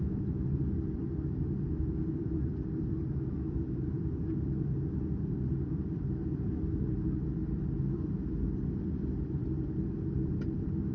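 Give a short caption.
Steady low rumble of cabin noise inside a Boeing 747-8 Intercontinental airliner on the ground before takeoff, with a few faint ticks.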